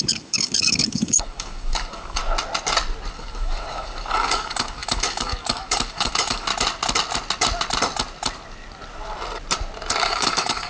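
Paintball markers firing rapid strings of shots, several sharp pops a second, in bursts with short pauses between. A brief burst of noise comes at the very start.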